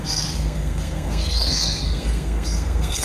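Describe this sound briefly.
Red siskin giving a few short, separate high chirps.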